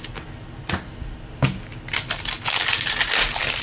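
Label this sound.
card pack wrapper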